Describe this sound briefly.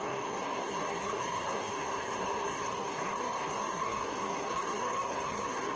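1616 metal lathe running steadily with a whine while a tool bores out the centre of a large chuck backplate.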